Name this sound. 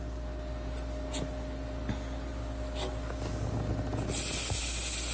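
welder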